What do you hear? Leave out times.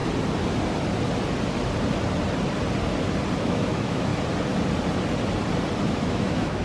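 Steady rush of the Afon Mynach's waterfalls tumbling down the rocky ravine.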